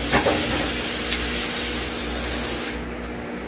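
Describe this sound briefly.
Fried chicken being bitten and chewed close to the microphone.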